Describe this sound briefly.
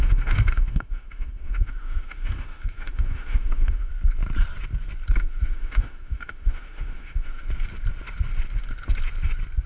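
Mountain bike descending rough dirt singletrack at speed, heard from a chest-mounted action camera: continuous clattering and knocking of the bike over roots and rocks, tyres on dirt and a heavy low rumble.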